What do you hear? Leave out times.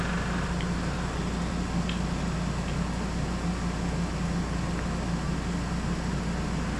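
Window air conditioner running with a steady hum and fan noise, with a few faint clicks from eating at the table.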